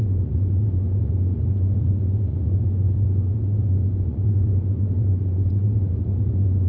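Cabin noise of a high-wing turboprop airliner in flight: a loud, steady low drone built on one strong deep hum from the propellers and engine.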